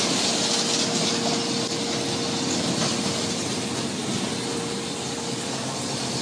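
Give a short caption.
Wood-waste and tree-branch shredder running with its belt conveyor.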